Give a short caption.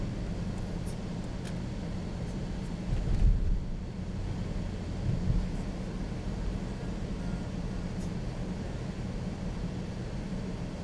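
Steady engine and road noise heard inside a moving car's cabin, a low hum throughout.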